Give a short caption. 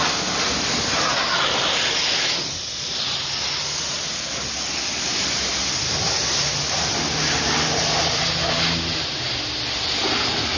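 Pressure washer's high-pressure water jet hissing steadily as it blasts a car's wheel, bumper and body panels, its tone shifting a few times as the spray moves to different surfaces.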